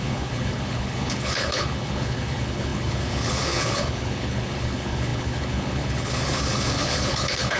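Cloth rustling and a few sharp clicks as suit lining fabric is shifted and arranged at an industrial sewing machine, over a steady low hum. Two clicks come about one and a half seconds in, a swell of rustling just before four seconds, and a longer rustle ending in a quick cluster of clicks near the end, the loudest of them.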